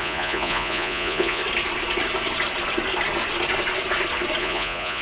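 Kitchen faucet running steadily, the water splashing into a bowl as it is rinsed out in the sink.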